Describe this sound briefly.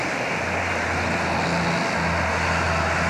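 Diesel engine of a loaded logging truck running under steady load along the road.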